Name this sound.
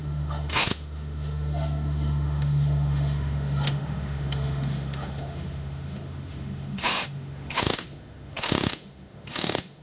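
impact wrench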